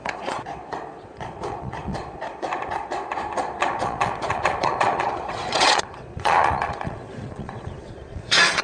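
Hand snips cutting and prying open the folded hem on a length of metal roof trim: a run of small clicks and crunches, with two louder sharp metallic snaps, about five and a half seconds in and near the end.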